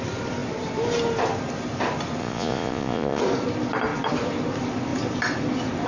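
Tableware clinking: a glass dish being set down on a counter, then several light, separate clinks of glass and cutlery over a steady low hum.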